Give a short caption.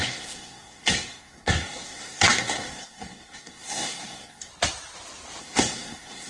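Bolo (machete) chopping through brush and saplings: about seven sharp, irregularly spaced strikes.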